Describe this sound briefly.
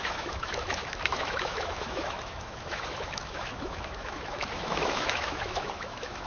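Thin paintbrush working acrylic paint onto a canvas board: soft scratchy swishes that swell and fade with the strokes.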